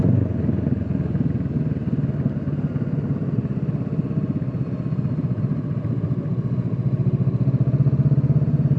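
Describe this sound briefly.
Honda CBR500R's parallel-twin engine under way, heard muffled from a microphone in the rider's pocket.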